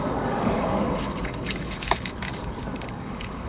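Drinking from a bottle of orange juice, with small handling sounds and a few sharp clicks, the clearest a little past halfway.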